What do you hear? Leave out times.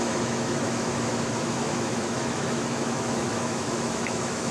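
Steady machine hum with a hiss, unchanging throughout, with two faint clicks.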